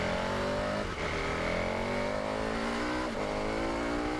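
2021 KTM 1290 Super Adventure's V-twin engine under hard acceleration. The revs climb in first gear, then it shifts up to second about a second in and to third a little after three seconds in. Each shift is a brief dip in pitch before the revs climb again.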